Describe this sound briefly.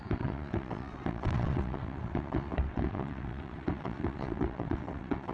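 Fireworks display going off.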